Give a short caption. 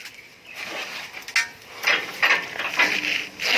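Irregular metallic clinks and knocks as steel parts of a concrete block-making machine's frame and mould are handled and fitted.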